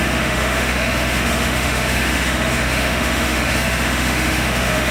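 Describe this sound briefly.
Allis-Chalmers D19 tractor engine running steadily under load, driving a PTO dynamometer during a horsepower test.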